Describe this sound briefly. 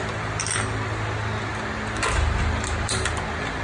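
A few light, scattered clicks and taps of plastic LEGO bricks as fingers work the brick-built safe's locking mechanism, over faint room noise.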